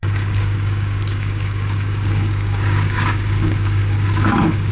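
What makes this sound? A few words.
frying fish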